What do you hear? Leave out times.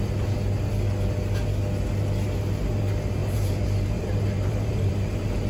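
Steady low hum and rumble of commercial tumble dryers running in a laundromat.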